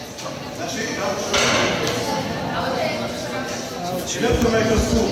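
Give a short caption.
Indistinct talking in an echoing room.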